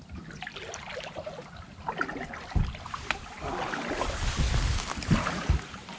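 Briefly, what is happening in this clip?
Water splashing and sloshing around a small boat being worked through shallow creek water, with scattered knocks and clunks.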